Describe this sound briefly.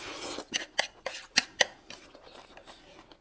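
Close-up sounds of handling and eating food: many sharp clicks, crunches and tearing sounds in clusters with short pauses between them.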